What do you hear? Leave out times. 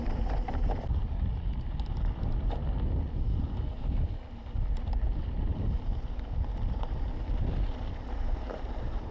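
Wind buffeting the microphone of a helmet-mounted action camera on a fast full-suspension mountain bike descent, mixed with the steady rattle and clatter of the bike over rough dirt trail.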